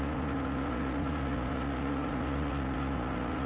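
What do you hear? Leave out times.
Powered parachute engine and propeller droning steadily in flight.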